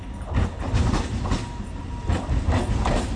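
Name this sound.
train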